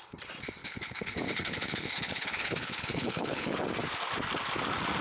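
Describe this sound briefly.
Garden-railway goods train rolling past close by, its small wagons clattering and their wheels clicking rapidly over the rail joints.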